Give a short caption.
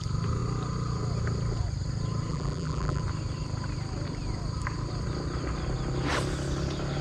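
Steady insect chorus of several high trilling tones over a low rumble.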